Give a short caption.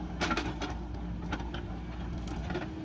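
JCB 3DX backhoe loader's diesel engine running steadily under load, with scattered sharp cracks and knocks as the backhoe bucket works through cut branches and roots.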